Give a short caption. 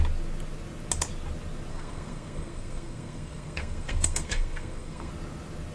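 Computer mouse clicks and keyboard key taps in a few short clusters.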